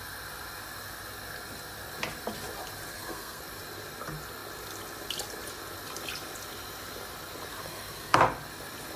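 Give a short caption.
A cup of boiled water poured into a hot pan of chicken curry.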